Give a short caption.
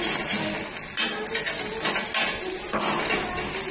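Slotted metal spatula knocking and scraping on a flat metal griddle as a filled flour tortilla is folded and pressed into a burrito: sharp clicks scattered through, over a steady faint hiss.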